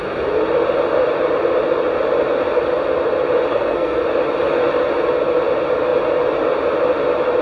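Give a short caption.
Class 91 electric locomotive powering up to depart.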